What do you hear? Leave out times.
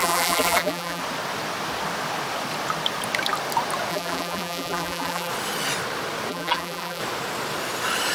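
Light metallic clicks and taps as a nut is turned onto the billhook's threaded steel tang.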